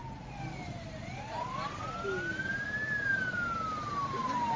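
An emergency vehicle's siren wailing slowly over a low rumble. Its pitch falls until about a second in, rises for about two seconds, then falls again.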